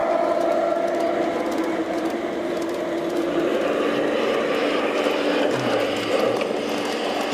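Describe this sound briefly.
LGB garden-scale model train passing on outdoor track: a steady mechanical running hum from the locomotive's motor, with the rolling noise of the wheels and coaches.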